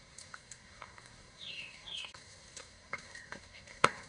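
Cleaver chopping snakehead fish on a wooden chopping block: light taps, then one sharp, loud chop about four seconds in. Two short falling chirps sound about halfway through.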